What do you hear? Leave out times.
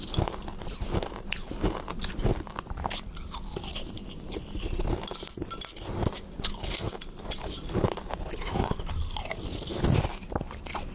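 A person crunching and chewing mouthfuls of crushed ice, close up: a dense, irregular run of sharp cracks and crackles as the ice breaks between the teeth.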